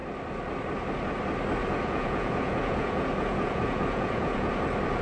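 SSR T-class diesel-electric locomotives idling at a standstill: a steady engine rumble with a faint steady whine, fading up over the first second or two and then holding level.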